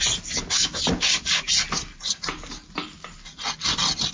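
A hand tool scraping and rubbing the wood of a Taiwan premna bonsai trunk in quick, uneven strokes, a few a second, easing off briefly midway.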